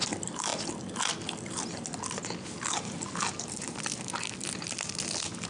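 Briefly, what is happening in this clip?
Close-up eating sounds of freshly fried chicken: irregular bites into the battered skin and chewing, with the meat being torn apart by hand. The batter, only just out of the fryer and not yet set, gives a softer, less crisp crunch than cooled fried chicken.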